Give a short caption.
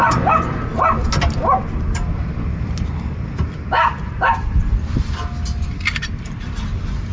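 A dog barking in a quick series of about seven barks.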